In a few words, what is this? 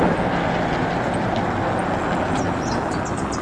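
engine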